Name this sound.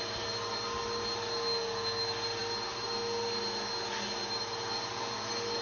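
vacuum cleaner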